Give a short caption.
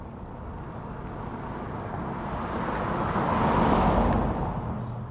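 A road vehicle passing by.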